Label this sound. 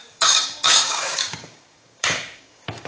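spoon in saucepan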